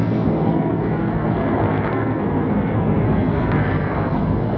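Jet Waco biplane in aerobatic flight, its Pratt & Whitney R-985 radial and CJ-610 jet engine running together as one steady, loud engine noise.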